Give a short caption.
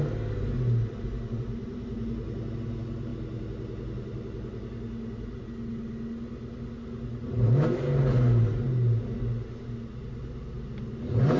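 1996 SVT Mustang Cobra's 4.6-litre DOHC V8 through a 3-inch Mac catback with an X-pipe.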